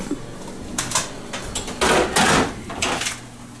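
A slow cooker being carried and set down on a kitchen counter: a light knock about a second in, then two clunks close together about two seconds in.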